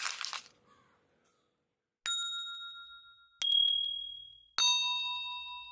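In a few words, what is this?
chime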